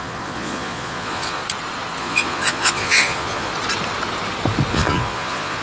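A few light clicks and taps of small objects being handled, then a soft knock with a sharper click about five seconds in, over a faint steady hiss.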